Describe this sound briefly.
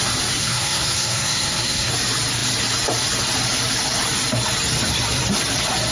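Kitchen tap running into a stainless steel sink as green grapes are rinsed in a plastic colander.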